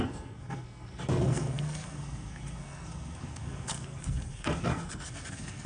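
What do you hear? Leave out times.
A large knife cuts and scrapes along a big parrotfish's scaled skin, with sharp knocks of the blade and the fish against a plastic cutting board.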